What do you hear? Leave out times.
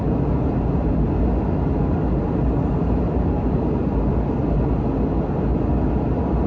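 Steady roar inside the cabin of a Boeing 717 airliner in flight: its rear-mounted Rolls-Royce BR715 turbofans and the rush of air, deep and even, with a faint steady hum.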